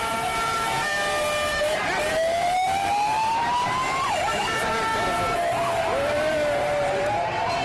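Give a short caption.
Sirens and horns of a military vehicle convoy driving past, over loud crowd noise.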